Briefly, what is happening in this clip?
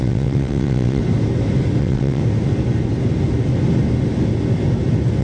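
Steady low rumble in the cabin of a Boeing 737-800 climbing after takeoff: its CFM56 jet engines at climb thrust mixed with airflow over the fuselage, heard from a window seat, with a faint steady whine running through it.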